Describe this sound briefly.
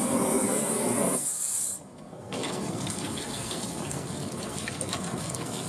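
A handheld gas blowtorch hisses as it singes the hooves and skin of animal legs.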